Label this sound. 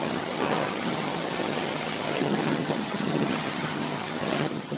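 wind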